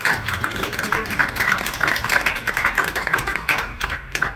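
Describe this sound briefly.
Audience applauding after a poem reading.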